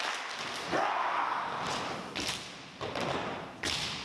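Haka group striking in unison, with stamping on the hall's wooden floor and slaps on the body: four heavy thuds at uneven gaps, each ringing on in the large gymnasium, between shouted chants.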